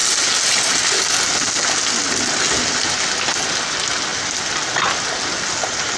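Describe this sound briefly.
Diced raw potatoes sizzling in hot oil in a nonstick frying pan, stirred with a silicone spatula; the sizzle is a steady hiss that slowly grows quieter.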